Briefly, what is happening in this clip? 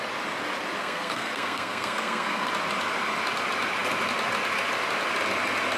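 Model railway diesel multiple unit running along the track toward the camera: a steady rushing running noise that grows louder as it approaches.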